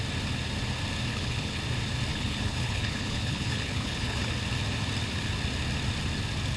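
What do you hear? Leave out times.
Avro Lancaster bomber's four Merlin V12 piston engines running together on the ground, a loud steady propeller drone that holds an even pitch and level.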